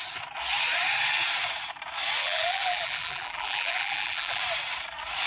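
The motor-driven screw pistons of a 3D-printed InMoov robot's stomach section working, with a dry plastic rubbing hiss that swells and fades about every one and a half seconds. Each swell carries a whine that rises and then falls in pitch.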